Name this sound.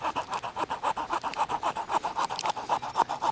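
hand saw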